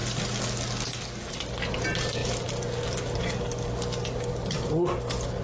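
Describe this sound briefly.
Bacon sizzling and crackling in hot fat in a cast-iron skillet, a dense spatter of fine pops.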